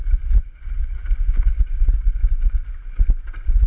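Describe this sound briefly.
Wind buffeting the camera microphone as a mountain bike descends a rough dirt trail, with frequent clatter and knocks from the bike jolting over bumps and the tyres running on dirt.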